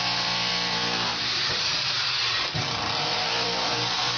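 Electric demolition hammer chiselling out a forge's old refractory floor lining, running steadily with two short dips in the hammering.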